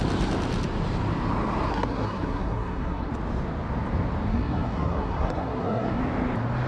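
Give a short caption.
City street traffic noise, a steady rumble of passing cars.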